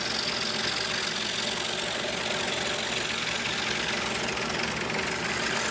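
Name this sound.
scroll saw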